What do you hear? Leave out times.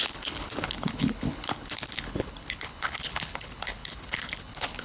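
Foil wrapper of a Pokémon trading-card booster pack being crinkled and torn open by hand.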